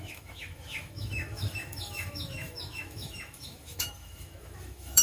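A bird calling a run of about ten quick falling whistled notes, roughly three a second, for the first three seconds. Near the end come two sharp metallic clinks, the second louder.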